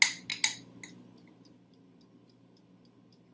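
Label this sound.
mixing bowl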